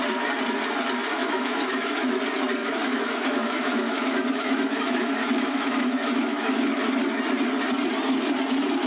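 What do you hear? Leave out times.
Many large cencerros (cowbells) strapped to the backs of a marching troupe of bell-wearers clang together with every step. They make one dense, steady, loud din.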